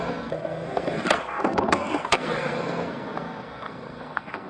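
Skateboard wheels rolling on concrete, with a few sharp clacks between one and two and a half seconds in, the rolling fading as the board moves away.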